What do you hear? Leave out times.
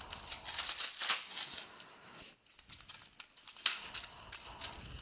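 Paperboard backing of a blister pack being torn open by hand, in irregular bursts of ripping and crinkling with short pauses and small taps between.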